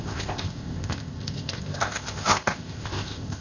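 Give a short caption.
Utility knife cutting through packing tape and cardboard on a shipping box, with scraping, crackling and repeated short clicks as the box is handled.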